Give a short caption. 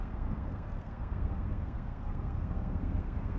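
Steady wind rush on the microphone of a moving bicycle, with road traffic going by alongside.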